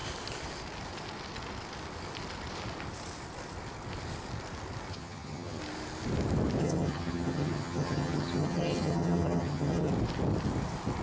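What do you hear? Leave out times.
Wind rushing over the microphone during a bicycle ride.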